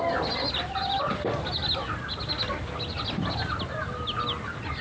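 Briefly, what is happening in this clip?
A mother hen clucking among her brood, with chicks peeping in short, high calls throughout.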